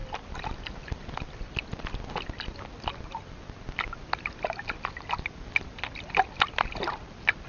Soundscapes > Nature
STeDe Golena San Massimo point 6, Adrian, Andrea, Luana & Victoria
Underwater sound taken using Zoom H1 recording device in the Canale Piovego, Padova.
STeDe, Hydrography, naturesounds